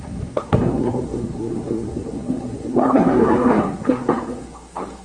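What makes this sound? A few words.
bowling ball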